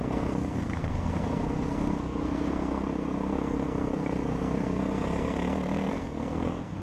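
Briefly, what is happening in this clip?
Dirt bike engine running under load, its pitch rising and falling, with brief dips in pitch and level several times.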